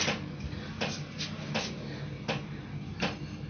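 Cumin and nigella seeds crackling in a little hot oil in a pan: faint, irregular pops over a low steady hum, the tempering stage before the ground spices go in.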